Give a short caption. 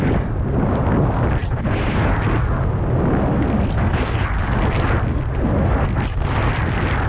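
Wind buffeting the microphone of a helmet- or body-mounted action camera as a skier descends a groomed piste.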